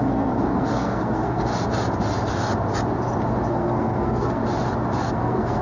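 Flat paintbrush laying oil paint onto a stretched canvas: a handful of short, scratchy brush strokes over a steady low hum.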